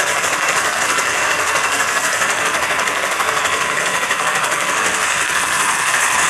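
Kharra (mawa) mixing machine running on its Crompton brush motor, spinning its ribbed plastic cup with a fast, steady rattle that grows a little louder near the end, while it mixes a single portion of mawa.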